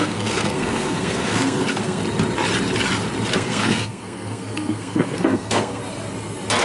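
A long flat metal spatula scraping and stirring mutton curry as it fries in a large aluminium pot, for about four seconds. Then a few sharp metallic clanks as the aluminium lid is handled to cover the pot.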